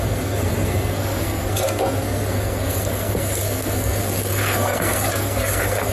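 A metal spoon stirring and scraping chopped onions and spice paste in a terracotta pot. There is a single click just after the start, two more about one and a half seconds in, and a run of small scrapes near the end, over a steady low hum and hiss.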